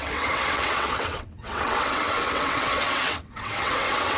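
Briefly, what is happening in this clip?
Kyosho Blizzard RC snowcat driving in short stop-start runs over wet concrete.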